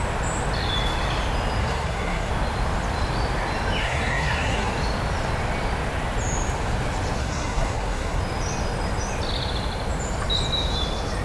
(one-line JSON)
{"title": "Suchsdorf forest, Kiel, Deutschland - Forest ambience with anthropophony", "date": "2020-04-12 18:15:00", "description": "Forest ambience with anthropophony, a horse and some people passing by, birds, wind in the trees, dog barking, distant traffic noise and bassy agricultural machinery. Zoom H6 recorder in-built xy microphone with furry wind protection.", "latitude": "54.35", "longitude": "10.07", "altitude": "17", "timezone": "Europe/Berlin"}